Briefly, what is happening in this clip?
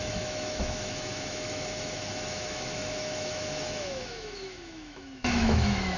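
Raitool 800 W trim router.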